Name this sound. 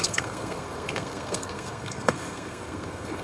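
frying chicken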